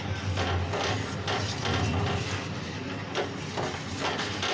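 Steel ladle stirring thickened milk and grated bottle gourd in a stainless steel pan: repeated scrapes and light knocks of metal on metal at uneven intervals, roughly two a second, over a low steady hum.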